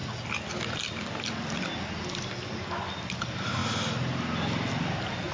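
Close-up eating sounds: wet chewing and lip-smacking, with scattered short mouth clicks, while papaya salad is eaten by hand.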